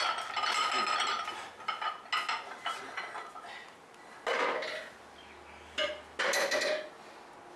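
Loaded barbell and iron weight plates clanking during bench rows: several sharp metal knocks with ringing, a second or more apart, stopping about six and a half seconds in.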